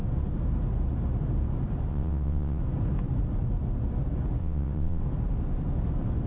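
Steady road and wind noise inside a car's cabin at highway speed, a loud, even low rumble.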